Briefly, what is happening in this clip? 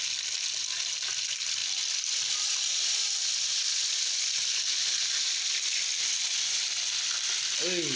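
Salt-and-chili-marinated butterfly lizards frying in hot cooking oil in a pan, a steady loud sizzle that holds throughout as more pieces are added.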